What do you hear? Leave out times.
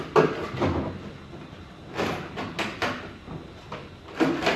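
Irregular knocks, clicks and scrapes of 1/10-scale RC truck bodies and parts being handled and fitted on a workbench.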